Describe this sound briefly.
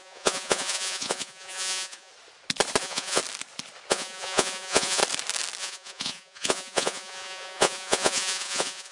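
Consumer aerial fireworks going off in rapid succession.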